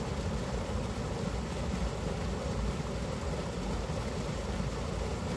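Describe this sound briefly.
Water pouring over a small concrete weir into a narrow channel: a steady, unbroken rushing noise with no change in level.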